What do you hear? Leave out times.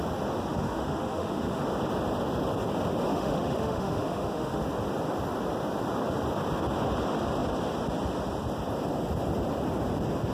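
Waves breaking on a sandy Lake Michigan shore.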